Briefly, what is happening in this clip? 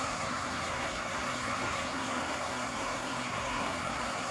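Diesel power unit of an Al-Jon 580 car logger starting up and running.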